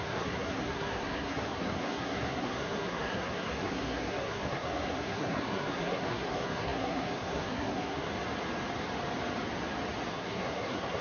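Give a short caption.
Automatic car wash air-dryer blowers running, a steady rush of air with a faint fan hum.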